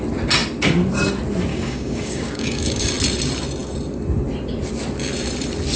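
Nonpareil sprinkles shaken from a shaker jar, rattling in the jar and pattering onto pancakes on a ceramic plate, with a few light clicks and clinks of the jar and dishes.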